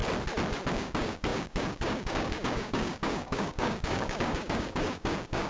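DIY XORbell metallic noise percussion module (40106 oscillators through 4070 XOR gates) sounding a fast, even stream of noisy metallic hits, about three a second, while its knobs are turned by hand.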